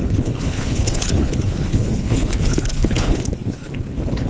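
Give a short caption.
Kona Honzo ST steel hardtail mountain bike being ridden along dirt singletrack. There is a steady rush of tyre and wind noise on the helmet or bike camera's microphone, and frequent rattles and knocks as the bike goes over rough ground.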